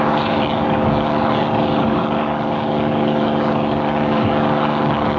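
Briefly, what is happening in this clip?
P-51 Mustang's Merlin V-12 engine running at a steady speed with its propeller turning, an even drone that holds one pitch throughout as the fighter taxis.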